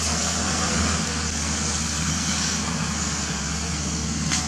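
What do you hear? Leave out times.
Pindad Excava 200 excavator's Deutz BF06M2012C six-cylinder diesel engine running steadily under hydraulic load as the machine digs, with a constant low drone.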